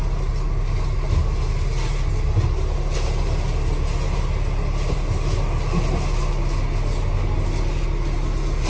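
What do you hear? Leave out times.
Bus engine idling with a steady low rumble while the double-decker stands at a stop, heard from the upper deck.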